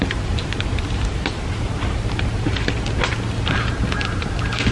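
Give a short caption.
A wood campfire crackling with scattered sharp pops and snaps, while birds call in the background.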